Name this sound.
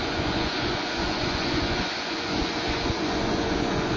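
truck engine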